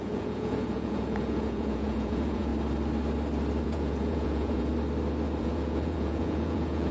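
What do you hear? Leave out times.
Straight-piped exhaust of a 1998 Dodge Dakota heard from inside the cab while driving, a steady low drone.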